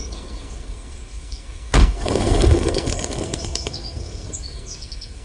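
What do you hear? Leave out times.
Small birds chirping in the background, short high chirps repeated.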